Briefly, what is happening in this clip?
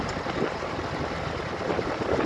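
Tractor engine running steadily under load while pulling a two-furrow mounted plough through stubble, with wind on the microphone. A few sharp knocks cut through.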